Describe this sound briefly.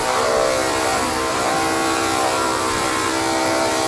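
Electric dog-grooming clippers fitted with a 4FC blade running with a steady buzz while trimming a springer spaniel's coat.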